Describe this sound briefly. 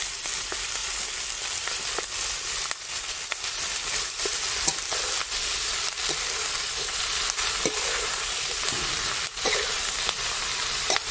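Stir-fry in a steel wok.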